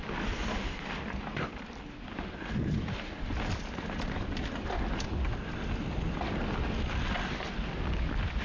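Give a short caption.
Mountain bike descending a dirt singletrack: wind buffets the microphone, tyres roll over the dirt, and the bike rattles with frequent sharp knocks over roots and bumps.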